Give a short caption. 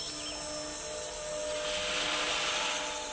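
High-speed rotary-tool spindle of a hobby CNC router running and milling a sheet.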